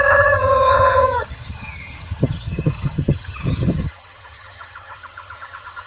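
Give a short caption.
Birds chirping and trilling.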